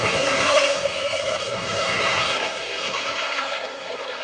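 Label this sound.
race car engine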